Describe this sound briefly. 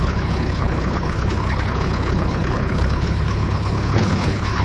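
Massey Ferguson 50 digger's diesel engine running, its pitch stepping up and down a few times as the engine speed changes.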